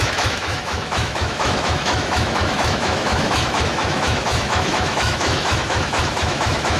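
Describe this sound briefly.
Sawmill's power engine running steadily at idle, with a fast, even low pulsing, and a few light knocks over it.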